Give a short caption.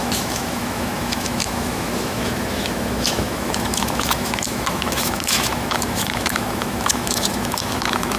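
Foil lids being peeled off small plastic dipping-sauce cups, a crackly crinkling and tearing in short bursts.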